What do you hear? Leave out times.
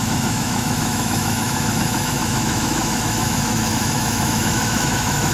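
Caterpillar D7R crawler dozer's six-cylinder diesel engine running steadily as the machine drives closer, growing gradually louder.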